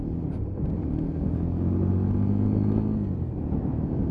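Lexmoto Ranger motorcycle engine running under way through its newly fitted exhaust. The engine note rises about a second in, holds, and eases back near the end.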